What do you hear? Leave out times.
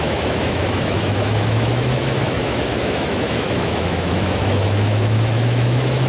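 Fast mountain river rushing over rapids close by, a steady dense roar of water.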